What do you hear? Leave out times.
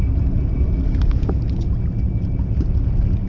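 Steady low rumble of a small fishing boat at sea, with wind buffeting the microphone and a few light clicks scattered through.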